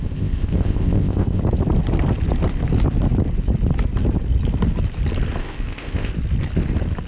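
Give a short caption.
Wind buffeting the camera's microphone as a Banshee Spitfire mountain bike descends a rough dirt trail, with steady tyre noise and frequent rattling and clattering knocks from the bike over bumps.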